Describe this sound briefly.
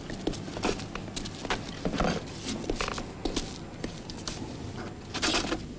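Irregular footsteps with scattered knocks and clicks as objects are handled and moved about.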